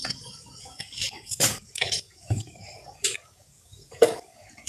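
Scattered light clicks and knocks with a few short rustles, as pamonha batter is scooped from a plastic basin and filled into green corn husks.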